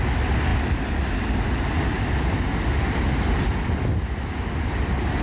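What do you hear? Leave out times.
Steady rush of water discharging from a reservoir outlet and churning into the pool below, heaviest in a deep rumble.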